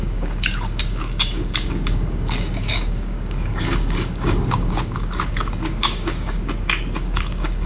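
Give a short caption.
Biting and chewing a fresh winter bamboo shoot: many short, crisp crunches that keep on through the whole stretch, with the shoot's layers being pulled apart by hand, over a low steady hum.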